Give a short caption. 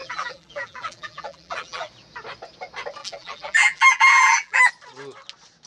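Junglefowl-type roosters crowing: four short, shrill crows spread through, over near-continuous rapid clucking from the birds.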